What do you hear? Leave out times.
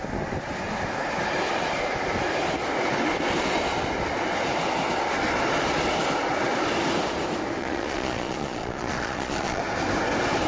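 Freight train hauled by an electric locomotive passing close by, a long string of container and swap-body wagons rolling past. The wheels clatter over the rail joints in a steady run of clicks.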